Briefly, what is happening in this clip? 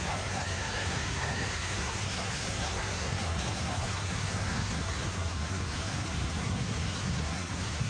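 Steady rumble of a moving bus heard from inside the cabin: engine and road noise, with faint passenger voices in the background.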